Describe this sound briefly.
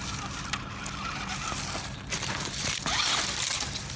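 Loose rocks and gravel crunching and clicking in scattered sharp ticks.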